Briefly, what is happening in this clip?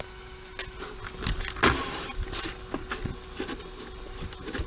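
Scattered metallic clicks, clinks and knocks from unscrewing and handling a Yamaha CR-1020 stereo receiver and sliding its chassis out of the wooden cabinet, sped up, with a few sharper knocks standing out over a faint steady tone.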